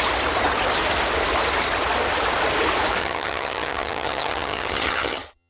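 Shallow river running over rocks in small rapids, a steady rushing of water. It cuts off suddenly about five seconds in.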